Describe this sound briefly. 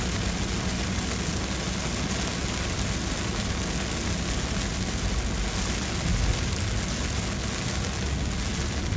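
Heavy rain falling on a car's windshield and roof, heard from inside the moving car, over the steady low rumble of the car on the wet road.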